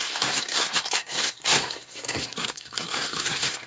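A thin plastic toy package crinkling and crackling loudly and continuously as it is pulled open by hand.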